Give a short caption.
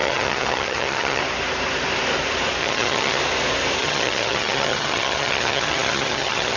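The left Shvetsov ASh-82T 14-cylinder twin-row radial engine of an Ilyushin Il-14T running steadily on the ground, propeller turning, at an even, unbroken level.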